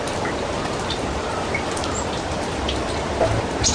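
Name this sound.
outdoor ambience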